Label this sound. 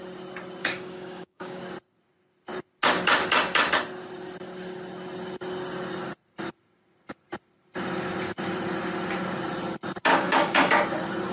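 hammer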